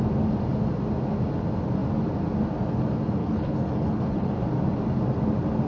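Steady drone of a car's engine and tyres on the road, heard from inside the cabin while driving.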